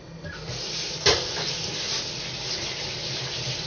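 Kitchen sounds while cooking: a steady hiss sets in under a second in, and a single sharp clink of a dish or utensil comes a little later.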